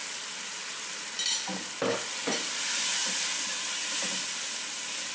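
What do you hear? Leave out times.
Tomatoes and green chillies sizzling in hot oil with fried onions in a pot, a steady frying hiss.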